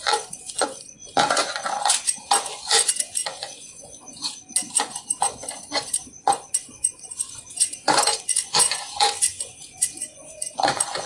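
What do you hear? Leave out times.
Stacked bangles on the wrist clinking and jangling in irregular clusters as a hand squeezes and mashes boiled potatoes in a plastic bowl.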